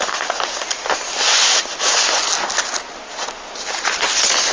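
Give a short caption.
A sheet of paper being handled and folded by hand: irregular rustling and crisp crackles.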